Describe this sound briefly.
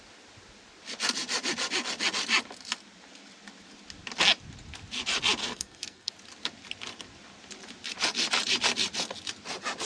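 Hand saw cutting through bamboo, in five spells of quick back-and-forth strokes with short pauses between them.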